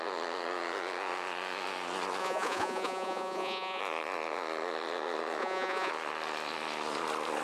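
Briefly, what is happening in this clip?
A-class flash steam tethered model hydroplane running at speed on its tether line.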